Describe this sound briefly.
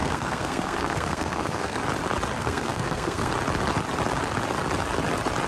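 Steady rain pattering on a fabric umbrella held overhead: a dense, even patter of drops that neither builds nor fades.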